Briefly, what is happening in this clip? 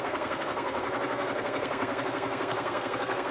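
Single-cylinder two-stroke diesel engine of a Field Marshall tractor running close up, with a fast, even beat of sharp exhaust pops.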